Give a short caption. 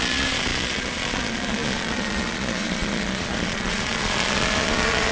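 Sportbike engine heard onboard at track speed under wind rush.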